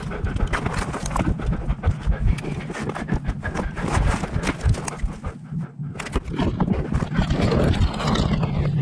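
Footsteps crunching through deep snow, with twigs and snow-laden branches brushing and snapping as someone pushes through thick brush. The steps pause briefly about five seconds in.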